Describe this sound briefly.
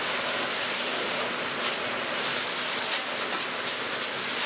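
Fire hose stream spraying onto smouldering burnt debris: a steady rushing hiss of water and steam, with a faint steady hum underneath.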